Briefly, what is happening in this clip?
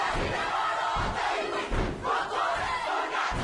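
Kapa haka group performing a haka: many voices chanting and shouting in unison, punctuated by repeated heavy thumps of stamping feet and body slaps.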